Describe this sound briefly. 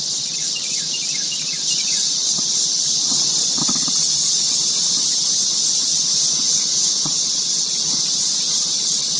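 Steady, high-pitched buzzing drone of a summer cicada chorus, unbroken throughout.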